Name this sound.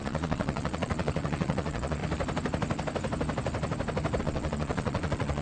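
helicopter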